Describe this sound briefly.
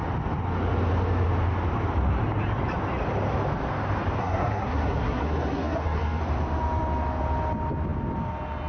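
Road traffic with fire engines approaching, their diesel engines running heavily in the low end.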